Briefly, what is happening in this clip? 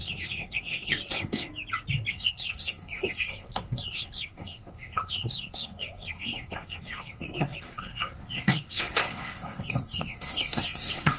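Young chickens peeping constantly in quick, high, falling notes, with hens clucking among them.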